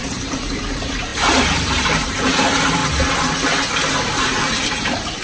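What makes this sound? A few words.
pouring water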